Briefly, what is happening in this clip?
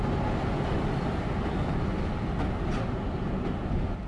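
ChS7 two-section Czechoslovak DC electric locomotive passing close by.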